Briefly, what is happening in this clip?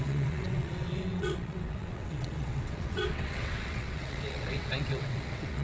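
Engine and road noise heard from inside a vehicle's cabin on a winding hill road, with about five short horn toots spread through it.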